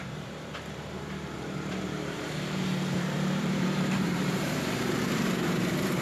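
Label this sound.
vehicle engine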